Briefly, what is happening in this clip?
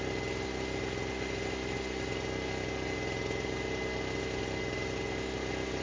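An engine running steadily at idle, a constant hum that does not change speed.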